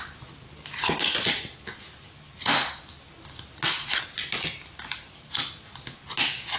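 Game cards being flipped over and laid down on a playmat by hand: a string of short, sharp snaps and brief sliding rustles at uneven intervals, the loudest about two and a half seconds in.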